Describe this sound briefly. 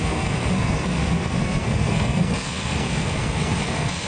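Metre-gauge steam tank locomotive 99 6101 running, heard from its cab: a steady, dense rumble that does not let up.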